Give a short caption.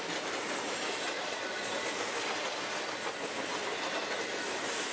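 A CSX GE CW40-8 locomotive's air horn sounds the grade-crossing signal, two long blasts, a short one and a long one. As the horn stops, the intermodal train's cars roll past with a steady loud rumble and clatter of wheels on rail.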